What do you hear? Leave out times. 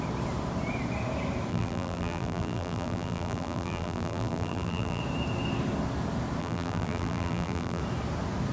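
Outdoor ambience: a steady low rumble.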